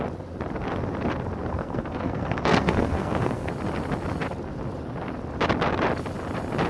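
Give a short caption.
Wind buffeting the microphone of a camera on a road bike descending at about 45 km/h, a rushing noise that swells and eases in gusts.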